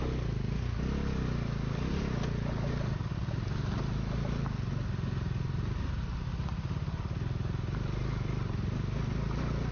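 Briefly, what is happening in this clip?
Motor vehicle engine running steadily while driving over a rough, rocky off-road track, under a heavy low rumble that does not let up.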